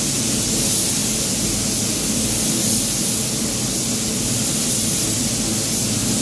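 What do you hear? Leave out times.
Steady low rumble of a paint booth's air handling.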